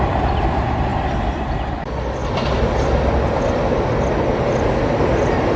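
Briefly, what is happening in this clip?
Rumble of express trains approaching from a distance along the line.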